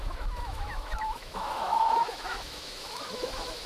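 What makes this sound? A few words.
chicken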